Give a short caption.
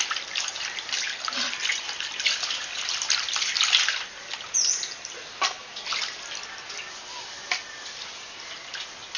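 Small river fish being handled in a steel bowl of water.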